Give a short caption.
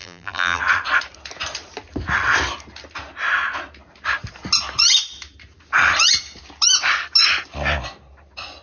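Border collie play-tugging and mouthing at a rubber ball held in a person's hand, giving irregular bursts of high-pitched squeaks and squeals with short pauses between.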